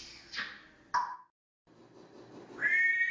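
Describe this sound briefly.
African grey parrot calling loudly: a run of short calls.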